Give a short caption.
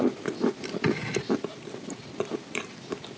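Close-miked biting and chewing of a slab of edible clay spread with chocolate paste: sharp crunches and chewing, coming in spells.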